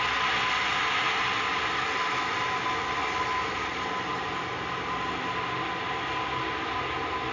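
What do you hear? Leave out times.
Four turboprop engines of a Lockheed P-3C Orion running as the aircraft rolls past at close range.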